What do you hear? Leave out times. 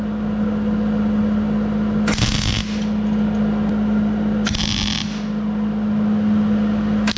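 A few hammer blows on a steel plate.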